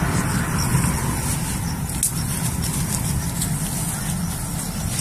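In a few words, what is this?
outdoor ambience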